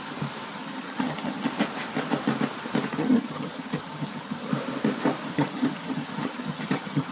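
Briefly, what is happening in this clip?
Hands pressing and smoothing play dough against a wooden tabletop.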